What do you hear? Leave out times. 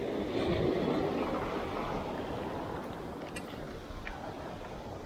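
Sea surf washing onto a sandy beach.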